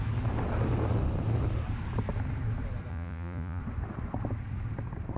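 Wind buffeting the camera's microphone in tandem paraglider flight: a loud, steady low rumble.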